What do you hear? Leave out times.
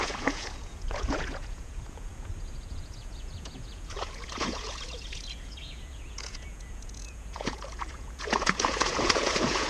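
A hooked brown trout thrashing at the surface beside a canoe: irregular bursts of splashing water.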